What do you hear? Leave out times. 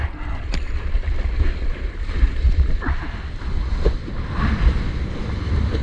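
Seawater rushing and splashing around a surfboard as it is carried along in small whitewater, with heavy wind rumble on the microphone.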